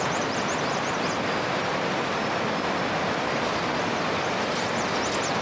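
Steady rushing of a mountain river in the gorge below a suspension bridge, with a few faint high chirps near the start and near the end.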